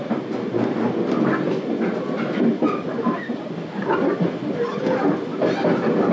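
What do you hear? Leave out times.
Running sound heard inside motor car MoHa 415-1512, a JR Kyushu 415 series 1500-subseries stainless-steel EMU, under way: a steady rumble from the running gear with frequent sharp clicks and clatter as the wheels pass over rail joints.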